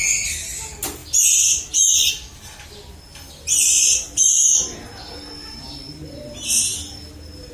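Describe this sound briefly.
White-rumped shamas calling: short, harsh, hissing calls, about seven in all, some in quick pairs.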